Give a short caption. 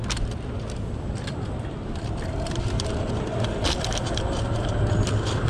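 Street-ride noise from a Segway Ninebot ES4 electric scooter: a steady low rumble of its wheels rolling over the pavement, broken by occasional sharp clicks and rattles as it goes over bumps.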